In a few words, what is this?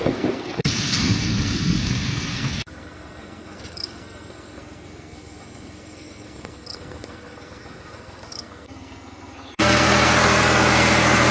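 tractor engine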